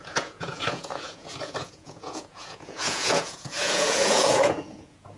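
Cardboard model-train box being handled: light scrapes and taps, then about a second and a half of rubbing as the cardboard window lid is slid off the inner tray, and a short knock near the end.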